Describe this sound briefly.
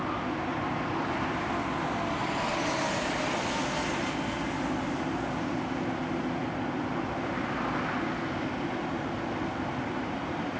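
Steady drone of the bucket truck's Cat C13 diesel engine running with the boom raised.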